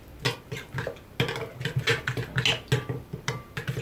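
Spoon stirring a thick yogurt-and-oil spice marinade in a glass bowl, clicking and scraping against the glass in irregular ticks a few times a second, with a soft wet stirring underneath.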